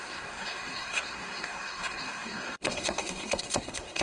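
A small bird chirping faintly, one short call repeated about three times a second. After a sudden break near the end, fast, even knocking starts at about six strikes a second, much louder than the chirps.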